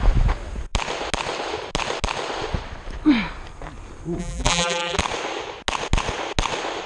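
Glock 34 9mm pistol fired at close range to the microphone, in quick pairs: four shots, a pause of about two seconds, then six more shots.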